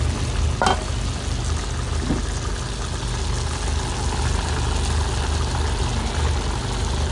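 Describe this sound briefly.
Meat stew cooking in an aluminium pot over a wood and charcoal fire, faint against a low steady hum.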